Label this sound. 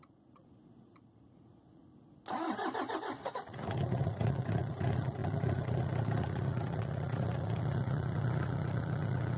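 diesel engine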